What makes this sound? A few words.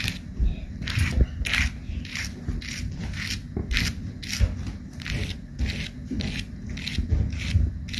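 paper scratching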